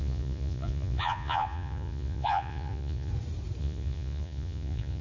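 Hunting dog barking three times in short, high yelps while chasing a mongoose: two close together about a second in, then one more a second later.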